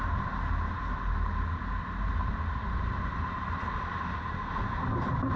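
Steady low rumble of highway traffic, with a faint steady tone running through it. About five seconds in come a few close knocks and rustles as the camera is handled.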